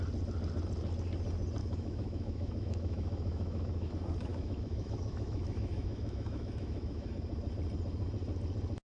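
Boat motor running steadily at low speed, a constant low hum that cuts off abruptly near the end.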